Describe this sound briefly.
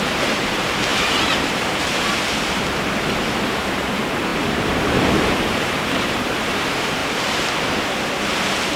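Seabird-colony ambience: a steady rush of wind and sea.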